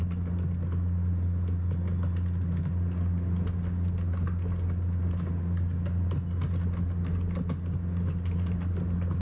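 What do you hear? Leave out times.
Computer keyboard keys clicking irregularly as a short line of code is typed, over a steady low hum.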